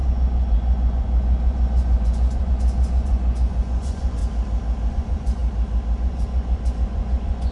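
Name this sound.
train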